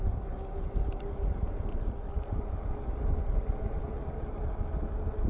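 Wind buffeting the microphone while riding a fat-tyre electric bike along pavement, a steady low rumble with a faint even hum underneath.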